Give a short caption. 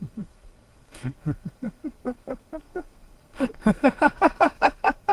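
A man laughing.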